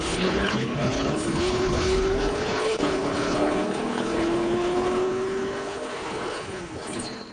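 Car engine accelerating hard, its pitch rising through one gear, dropping at a shift about two and a half seconds in, then rising through the next before fading out near the end.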